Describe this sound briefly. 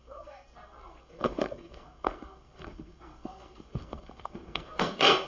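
A handful of sharp knocks and clatter of kitchen utensils against a bowl and counter.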